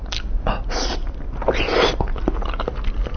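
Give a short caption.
Close-miked eating: a person biting into and chewing soft food, with wet mouth clicks and smacks coming in irregular bursts.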